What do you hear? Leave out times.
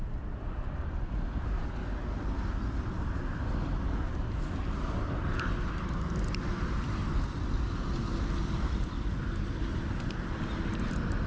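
Steady rumble of wind on the microphone mixed with traffic noise from a highway bridge, with a few faint clicks.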